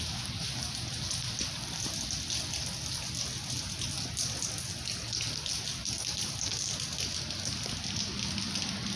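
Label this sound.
snowfall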